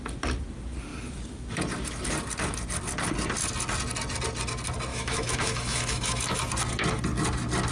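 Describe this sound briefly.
A brush scrubbing an alcohol-wet circuit board to clear white flux residue left by Kester 951 flux.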